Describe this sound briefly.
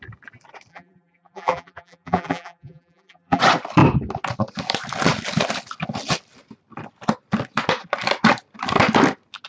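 Packaging of a box of football trading cards being torn open and handled.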